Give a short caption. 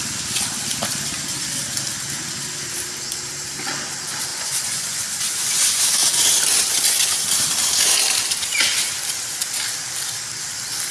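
Dry leaf litter rustling and crackling under feeding monkeys.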